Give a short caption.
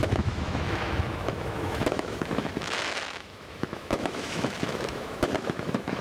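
DunPai Morning Glory hand-held spark firework burning: a continuous fizzing hiss that swells and eases several times, broken by many sharp, irregular crackling pops.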